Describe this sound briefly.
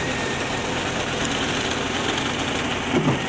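Diesel engines of a concrete mixer truck and a trailer-mounted concrete pump running steadily as concrete is fed into the pump's hopper.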